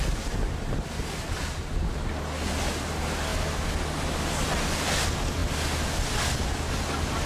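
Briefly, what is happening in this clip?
Tour motorboat underway: a steady low engine drone under the rush of water against the hull, with wind buffeting the microphone.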